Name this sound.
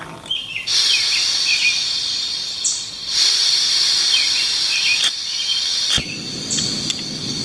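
camping stove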